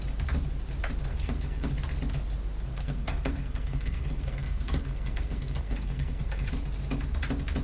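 Fast touch-typing on an Apple wireless Magic Keyboard with low-profile keys: a dense, continuous stream of light key clicks at about 144 words per minute.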